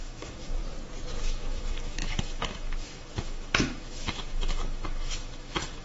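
A stack of trading cards picked up off a table and thumbed through by hand: faint, quick clicks and slides of card stock against card stock, in an irregular patter.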